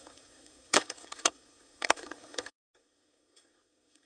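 A few sharp knocks or clicks: one about a second in, another half a second later, then a quick cluster just after two seconds. The sound then cuts off suddenly to near silence.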